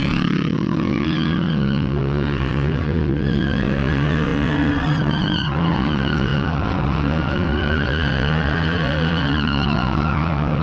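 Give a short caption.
A car doing a burnout: the engine held at high revs with the rear tires spinning and squealing on the pavement.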